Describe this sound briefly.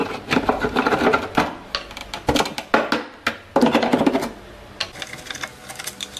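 Hand tools working on the rusty iron hinge of an old wooden chest.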